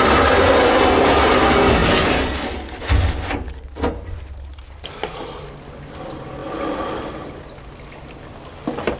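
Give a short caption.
Fire being lit in the hot tub's wood-fired stove: two sharp clicks.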